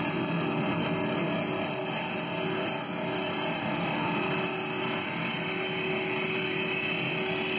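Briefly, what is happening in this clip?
Wood lathe running while a gouge cuts the outside of a kiln-dried ash bowl, a steady scraping, hissing cut.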